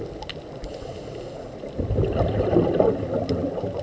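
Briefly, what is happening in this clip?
Scuba diver breathing through a regulator underwater.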